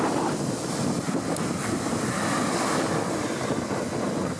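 Steady wind buffeting the microphone, with surf breaking on the shore behind it.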